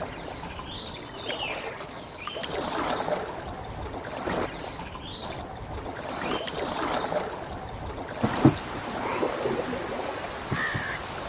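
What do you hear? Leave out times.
Water washing along a canoe's hull as it glides downstream.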